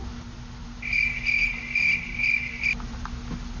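Cricket chirping: a high trill pulsing a few times a second, starting about a second in and cutting off suddenly after about two seconds. A faint low hum runs beneath it.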